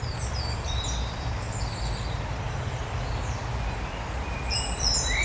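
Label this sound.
bird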